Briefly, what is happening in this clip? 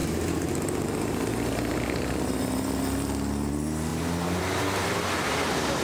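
Tuned Japanese sports-car engines and exhausts driving off one after another.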